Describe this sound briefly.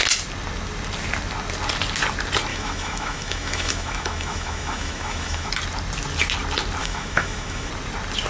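Extra-long latex gloves being worked on the hands: quiet rubbing and crinkling of the rubber with scattered sharp snaps.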